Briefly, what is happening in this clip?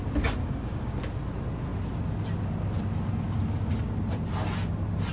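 Mitsubishi 6D17 six-cylinder diesel of a parked Aero Midi bus idling steadily with a low hum, heard from inside the cabin.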